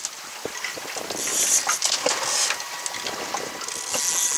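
Fishing reels whirring in two stretches of about a second each as line runs out and is wound in. A few sharp knocks of gear against the boat come about two seconds in.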